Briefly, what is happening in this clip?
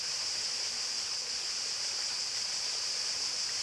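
Steady rush of falling water, a waterfall or stream, with an even high hiss that does not change throughout.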